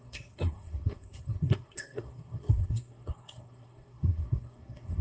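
A person chewing pancit noodles close to the microphone: irregular soft mouth sounds with small wet clicks, and a fork now and then clicking against the plate.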